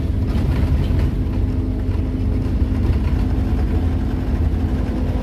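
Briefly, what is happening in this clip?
Scania N230UD double-decker bus heard from inside the passenger cabin while driving: its five-cylinder 9.3-litre diesel engine and ZF automatic gearbox make a loud, steady hum.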